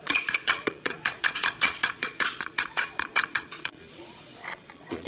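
Metal spoon clinking fast against the sides of a mug while stirring soya milk powder into liquid, about six clinks a second, stopping about three and a half seconds in.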